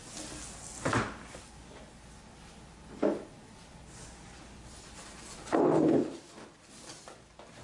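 A large cardboard box being unpacked by hand: rustling of cardboard flaps and packing, with a sharp knock about half a second in, another about two and a half seconds in, and a louder, longer knock about five and a half seconds in as the packing inside is lifted out.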